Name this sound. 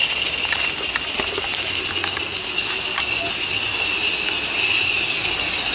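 insects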